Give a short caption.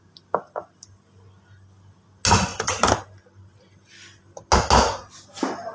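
Metal serving ladle clinking and scraping against a steel cooking pot as curry is scooped out: a couple of light taps.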